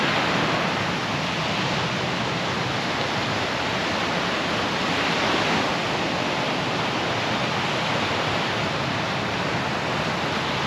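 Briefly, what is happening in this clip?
Gulf surf breaking on a sandy beach.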